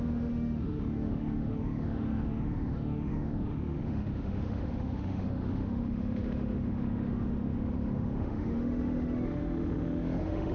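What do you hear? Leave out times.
Kawasaki KFX700 ATV's V-twin engine running under load, heard from on board.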